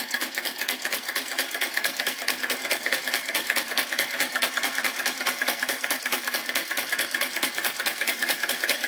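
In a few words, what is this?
model engine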